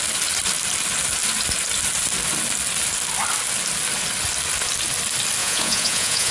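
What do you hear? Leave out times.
Beef burger patty shallow-frying in oil in a non-stick pan: a steady sizzle with small spits and crackles of fat.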